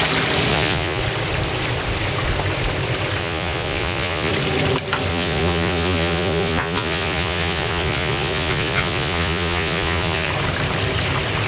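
Pork belly sizzling on a hot grill: a steady hiss with scattered sharp pops of spattering fat. The hiss turns duller about a second in.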